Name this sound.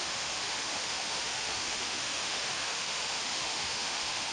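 ambient noise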